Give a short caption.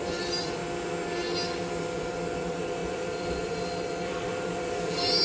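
Electric spindle of a 4-axis CNC wood router running.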